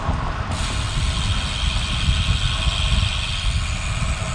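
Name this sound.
wind noise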